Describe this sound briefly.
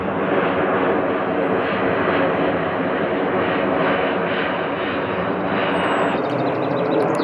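Boeing C-17 Globemaster III's four Pratt & Whitney F117 turbofan engines, loud and steady as the jet passes low overhead and flies on.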